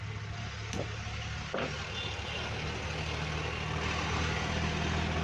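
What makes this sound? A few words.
vehicle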